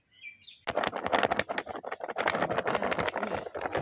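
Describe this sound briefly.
Flour poured from a paper bag into a steel bowl.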